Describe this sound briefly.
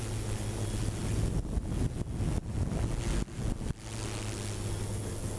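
FPV quadcopter's electric motors and propellers running at a steady pitch, heard close from the onboard camera, with wind rushing over the microphone.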